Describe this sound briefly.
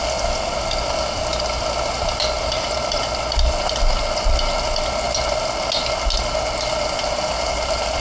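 Diced tomatoes, scallions and serrano pepper frying in oil in a stainless steel pot.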